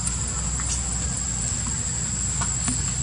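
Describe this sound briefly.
Insects droning steadily in the background, one constant high-pitched tone, with a few faint clicks scattered through it.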